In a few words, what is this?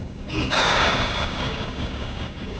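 breath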